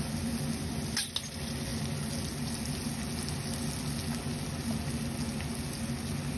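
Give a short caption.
Battered prawns deep-frying in hot oil: a steady bubbling sizzle with a handful of sharp pops, over a steady low hum.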